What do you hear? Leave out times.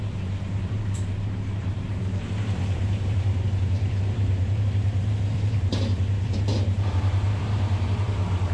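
A steady low hum under the rushing of a gas wok burner.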